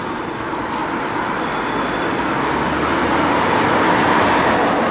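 A car driving past on the street, its tyre and engine noise growing to a peak about four seconds in and then easing.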